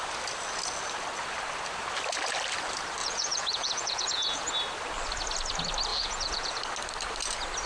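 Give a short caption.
Steady rush of river current flowing around a wading angler, with small birds chirping repeatedly over it and a few brief sharp noises.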